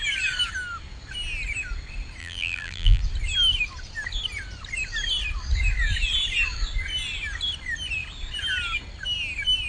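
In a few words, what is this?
birds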